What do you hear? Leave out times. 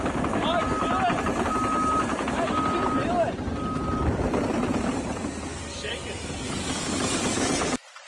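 Heavy earthmoving equipment's backup alarm beeping in a steady repeating pattern over the machine's engine running.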